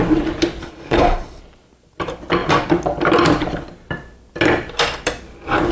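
Kitchenware being handled out of sight: a string of irregular clatters and knocks, with a drawer or cupboard being worked among them.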